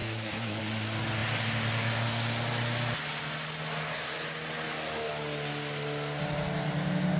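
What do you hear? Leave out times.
Rally car engines running hard on a wet road as cars pass one after another, the engine note shifting in steps with gear changes. Under them runs a steady hiss of tyres on the wet road and rain.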